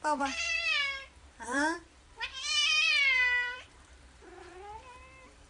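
Cat meowing loudly three times: a meow, a short rising one, then a long drawn-out yowl, the loudest of the three. A fainter, lower voice follows near the end.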